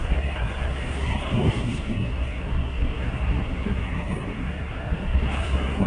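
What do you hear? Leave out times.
Wind buffeting the microphone in a steady, gusty low rumble.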